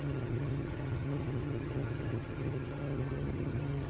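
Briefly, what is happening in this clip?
Bobcat skid-steer loader engine running steadily with a low hum.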